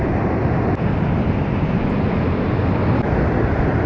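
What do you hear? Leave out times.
Steady roar of a fast mountain river, whitewater rushing over rocks.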